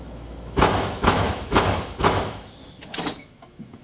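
Banging on a hotel room door: four loud knocks about half a second apart, then a quicker, softer double knock.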